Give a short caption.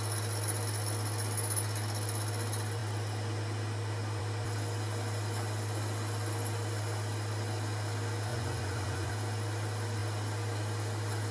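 Boxford lathe running with a steady hum while a facing tool takes a light cut across a thin aluminium plate held on a 3 mm stud, the plate vibrating under the cut.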